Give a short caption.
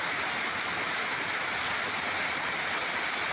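Heavy rain pouring steadily onto a waterlogged lawn, leaves and paving: a dense, even hiss.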